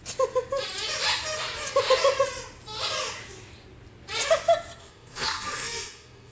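A person laughing in short bursts of giggles, with quick runs of 'ha' pulses and breathy exhales in between.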